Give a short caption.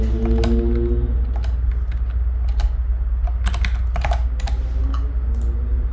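Keystrokes on a computer keyboard: irregular clicks with pauses between them, as casts are deleted from code and the program is run, over a steady low hum.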